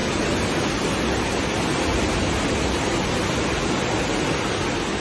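Muddy floodwater rushing in a steady torrent through an underground car park, fading slightly near the end.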